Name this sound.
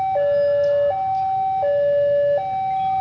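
level crossing alarm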